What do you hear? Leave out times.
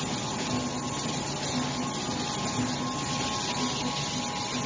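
Automatic servo-driven cosmetic tube screen printing machine running: a steady mechanical hiss and hum with a high whine.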